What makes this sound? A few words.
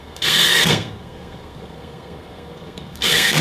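drill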